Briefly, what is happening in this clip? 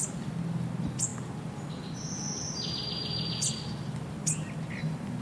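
Birdsong ambience.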